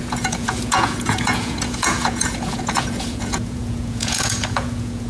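Light, irregular metallic clicks and taps of a spark-plug socket on a long extension as a new spark plug is threaded into the cylinder head by hand, with a louder short cluster of clicks about four seconds in.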